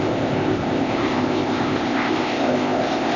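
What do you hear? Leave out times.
Engines of a field of dirt-track race cars running at racing speed, several at once, swelling and fading as cars pass.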